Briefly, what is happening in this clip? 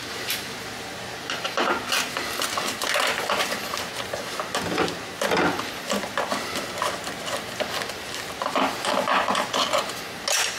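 Screwdriver work and wire handling at an electric water heater's top wiring box: irregular clusters of small metal clicks, taps and scrapes as the screwdriver meets screws and sheet metal and the stiff wires are moved.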